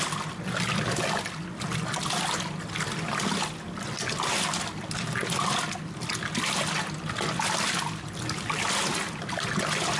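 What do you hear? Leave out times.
Danby DWM17WDB portable top-load washer agitating a wash load.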